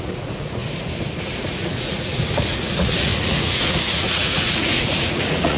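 Narrow-gauge steam tank locomotive working past close by, its exhaust beating in a rhythmic chuff of about three beats a second. The chuffing grows louder and is loudest as the engine goes by, about three and a half seconds in.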